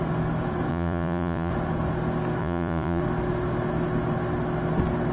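Microwave oven running, a steady hum.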